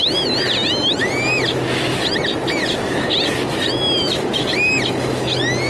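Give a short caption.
Birds calling.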